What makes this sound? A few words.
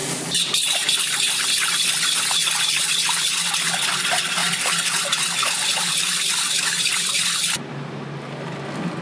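running water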